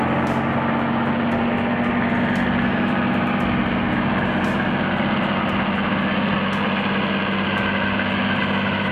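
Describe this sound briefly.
Heavy truck engine running steadily under load as the truck crawls through deep mud, its note holding at an even pitch.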